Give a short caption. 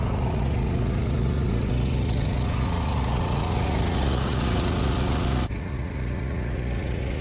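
A small engine running steadily at a constant speed, its tone changing abruptly several times.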